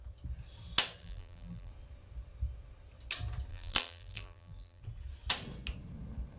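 Gas stove burner igniter snapping as the control knob is turned, about five sharp clicks at uneven intervals. These are repeated tries while the LPG works its way through the newly fitted hose to the burner, which catches near the end.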